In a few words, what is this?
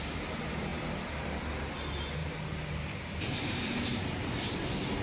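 water spray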